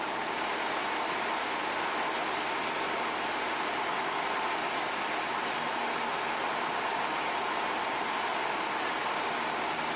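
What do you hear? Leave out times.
Light single-engine airplane's engine and propeller running steadily at cruise, heard from inside the cockpit as a dense, even noise with a faint hum underneath.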